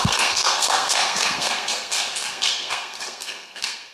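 Audience applauding with scattered claps that thin out and die away near the end.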